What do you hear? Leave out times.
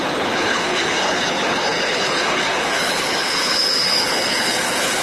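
Container wagons of a Pacific National intermodal freight train rolling steadily past at track level: a continuous loud rumble of wheels on rail, with a thin high wheel squeal coming and going.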